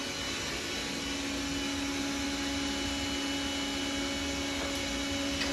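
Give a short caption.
Roborock S4 robot vacuum running at full power: a steady motor and suction hum with a constant tone through it.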